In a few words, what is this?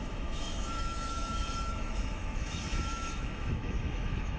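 electric locomotive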